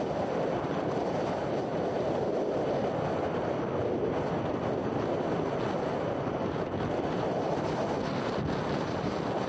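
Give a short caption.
Blizzard wind blowing across the microphone.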